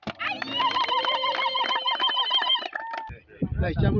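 Ululation: a high, rapidly trilling call held for about two seconds, over clapping from a crowd, as celebration. Near the end a man starts speaking.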